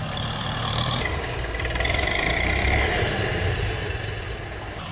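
Kubota M6040SU tractor's diesel engine working under load as its front blade pushes sand, growing louder about two seconds in and then easing off.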